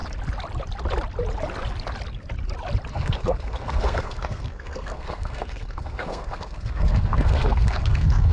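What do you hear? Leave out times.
Kayak paddle strokes: repeated splashes and dripping water as the blades dip and lift, with a low gusting rumble of wind on the microphone.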